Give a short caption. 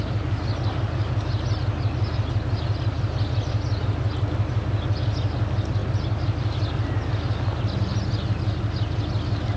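Deep, steady throbbing of a large ship's engines, a fast even pulse that does not change, with many short bird chirps over it.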